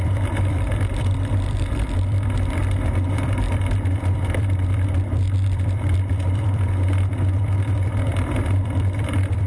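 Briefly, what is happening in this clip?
Steady, loud low rumble of wind and road vibration picked up by a seat-post-mounted GoPro Hero 2 while the bicycle is ridden.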